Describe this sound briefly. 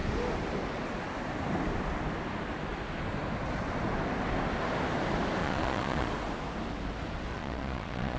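Small waves breaking and washing up a sandy beach.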